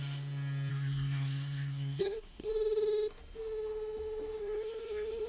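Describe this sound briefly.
Handheld rotary tool spinning a felt polishing bob against a silver watch case, running with a steady low hum.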